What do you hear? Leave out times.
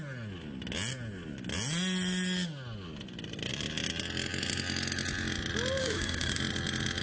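Gas two-stroke engine of a 1/5-scale Scorpion SS short course truck.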